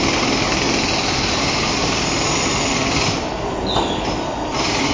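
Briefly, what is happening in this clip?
London Underground C Stock train running into the platform and braking to a stop.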